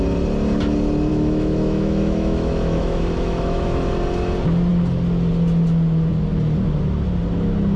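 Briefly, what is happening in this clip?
Car engine under hard driving heard from inside the cabin.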